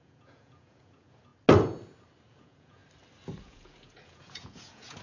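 A sharp knock on a dinner table with a clink of tableware, about one and a half seconds in, followed by a softer knock a couple of seconds later.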